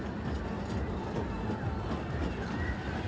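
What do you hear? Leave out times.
A fairground ride running at speed.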